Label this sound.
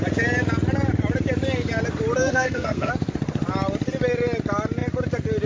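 vehicle engine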